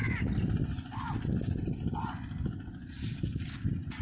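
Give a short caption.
A few short bird calls over a low, uneven rumble.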